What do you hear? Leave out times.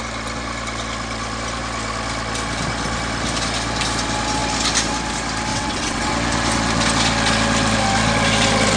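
Massey Ferguson 2620 tractor's diesel engine running steadily under load while pulling a 3 m seedbed cultivator through ploughed soil, with clattering from the cultivator.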